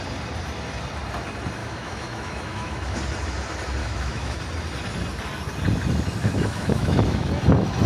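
Open-air amusement park ambience: a steady low rumble with faint distant crowd noise, growing louder and gustier from about two-thirds of the way in.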